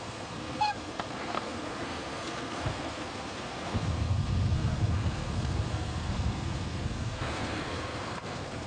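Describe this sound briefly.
Heavy wind-driven rain and strong wind of a severe thunderstorm: a steady, loud rush of noise.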